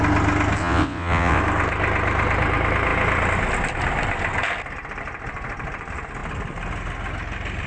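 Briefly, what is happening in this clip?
Tractor diesel engine running as the tractor is driven, heard from the driver's seat.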